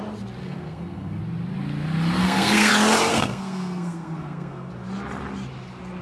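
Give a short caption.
A car's engine running hard around an autocross course, its pitch rising and falling again and again as it accelerates and lifts through the cone sections.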